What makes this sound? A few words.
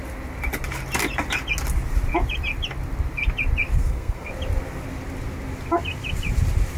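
bird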